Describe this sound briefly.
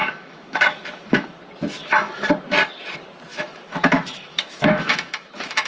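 Steel tyre irons knocking, clanking and scraping against a steel wheel rim as the bead of a large muck spreader tyre is levered over the rim: irregular sharp metallic knocks, about a dozen.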